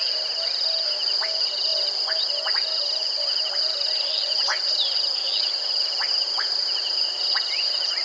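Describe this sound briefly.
Night chorus of crickets and other insects: a steady high-pitched trilling at two pitches, with many short chirps scattered through it.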